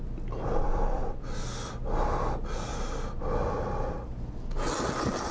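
A person slurping Neoguri instant ramyeon noodles: a series of about five rough, airy slurps, the loudest and longest near the end.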